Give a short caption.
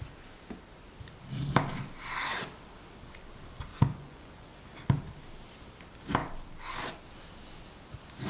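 A ceramic knife peeling the fuzzy skin off a green kiwi with faint, soft scraping strokes.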